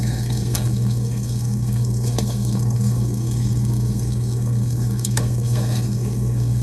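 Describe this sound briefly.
A steady low hum with faint crackling, and a few light clicks of metal tongs against a glass baking dish as beef short ribs are moved around in their pan juices.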